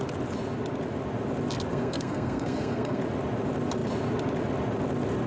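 Car driving at speed, heard from inside the cabin: steady engine and tyre noise, with a few faint ticks about two seconds in.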